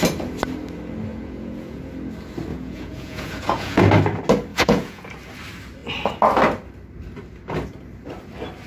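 Metal clunks and clatter as the differential assembly of an automatic transaxle is lifted out of its open aluminium case and set down, a burst of knocks about four to five seconds in and another around six and a half seconds.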